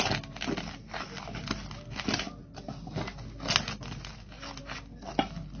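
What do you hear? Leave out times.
Ladle scraping and stirring rice flour in a steel bowl, in quick irregular strokes, working hot melted ghee into the flour.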